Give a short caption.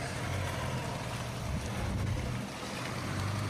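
Four-wheel-drive engine running steadily at low revs while crawling over the track.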